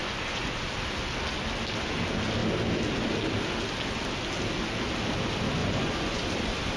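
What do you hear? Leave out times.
Heavy rain falling steadily on pavement in a severe thunderstorm, with thunder rumbling.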